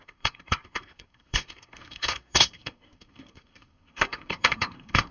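Front screws being fitted and turned by hand with a screwdriver into tapped holes in a metal cart's shelf brace: a series of sharp metal clicks and clinks in irregular clusters, with a pause in the middle.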